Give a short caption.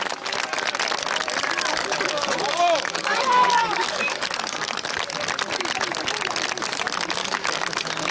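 Outdoor audience applauding steadily.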